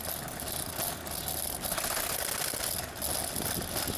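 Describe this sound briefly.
Steady city street traffic noise, engines running and idling.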